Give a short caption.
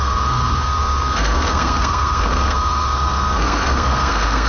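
Milling machine running a face mill across a metal anvil blank: a steady whirring hiss with a motor whine.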